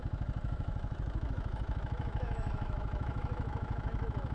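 Motorcycle engine idling steadily while stopped, its firing pulses even and regular.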